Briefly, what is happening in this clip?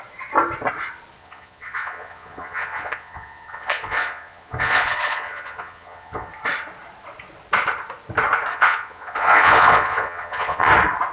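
Irregular clatter of objects being handled and set down.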